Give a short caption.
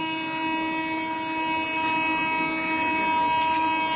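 Horn of an approaching MEMU electric train, one long held note that grows steadily louder as the train nears.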